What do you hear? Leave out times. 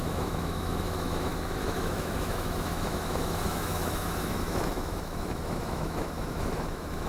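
Benelli TRK 502's parallel-twin engine running steadily while riding at road speed, with wind and road noise rushing over the microphone.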